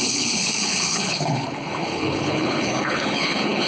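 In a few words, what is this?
water faucet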